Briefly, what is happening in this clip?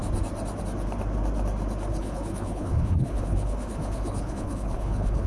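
Pencil strokes scratching on paper as a drawing is sketched. The sound is faint and continuous, with a few soft knocks.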